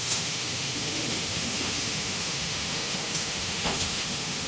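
Steady hiss of room tone and recording noise, with a few faint clicks.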